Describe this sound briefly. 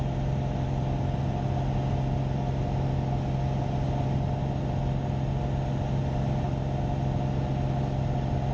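Single-engine light aircraft's piston engine and propeller droning steadily in cruise: a constant low hum with no change in pitch or level.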